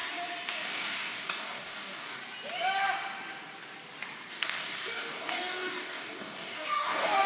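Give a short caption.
Spectators at an ice hockey game shouting and calling out to the players, many overlapping raised voices. Scattered sharp knocks and thuds from sticks, puck and boards run under the shouting.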